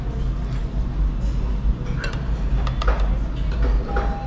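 Metal spoons clinking against ceramic bowls at a dining table, a few light clinks about two, three and four seconds in, over a steady low hum of room noise.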